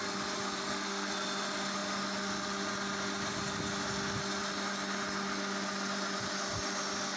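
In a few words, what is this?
hoist motor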